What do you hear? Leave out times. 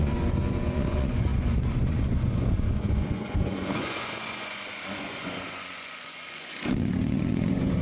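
Yamaha MT-09 SP's three-cylinder engine at the rider's seat, pulling hard with rising pitch.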